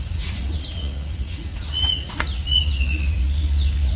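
Birds chirping: a run of short, falling chirps, with two longer whistled notes about two and three seconds in, over a steady low rumble.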